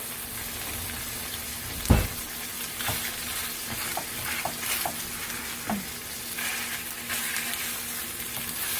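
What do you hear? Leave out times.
Slices of leftover meatloaf sizzling steadily in a little oil in a nonstick ceramic pan, with small crackles and the odd scrape and tap of a spatula against the pan.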